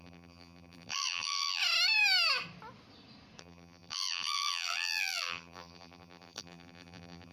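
A rooster crowing twice, each crow about a second and a half long, rising at the start and falling away at the end.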